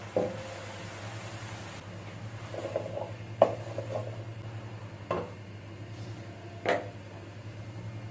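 Wooden spatula stirring chunks of bottle gourd in an aluminium pot, knocking against the metal in about half a dozen short, separate knocks over a steady low hum.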